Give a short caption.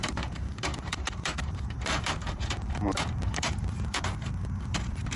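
Aviation snips cutting through galvanized hardware cloth: irregular sharp snips and clicks as the jaws close on the wire mesh, over a steady low rumble.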